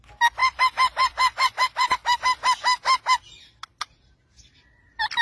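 Rose-ringed (Indian ringneck) parakeet calls: a rapid series of short, repeated calls at about five a second for some three seconds. Then come two sharp clicks and, near the end, a shorter run of four calls.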